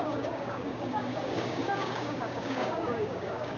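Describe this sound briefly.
Background chatter of voices with no clear words, over a steady low hum.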